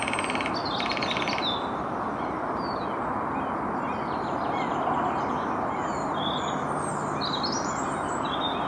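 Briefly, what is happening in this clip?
Small birds chirping and calling in scattered short high notes over a steady background hum.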